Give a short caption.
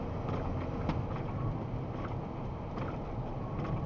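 Box truck cruising at about 60 mph, heard from inside the cab: a steady drone of engine and road noise.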